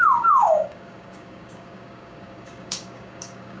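African grey parrot giving two quick falling whine-like calls, like a dog's whimper, in the first second. A short sharp click follows about three seconds in.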